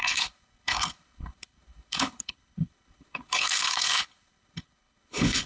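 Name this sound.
Lego bricks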